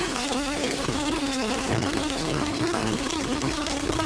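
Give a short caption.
Sprint car engine heard from the cockpit at racing speed.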